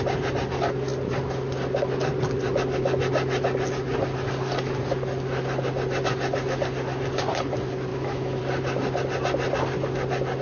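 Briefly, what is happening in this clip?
A small knife cutting and scraping a groove into a large foam buoy, a run of rubbing, rasping strokes over a steady low hum.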